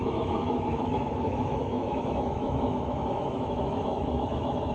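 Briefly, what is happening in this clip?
A blowlamp burns with a steady rushing roar, playing its flame into the hot-bulb of a Lanz Bulldog's single-cylinder engine to preheat it before starting.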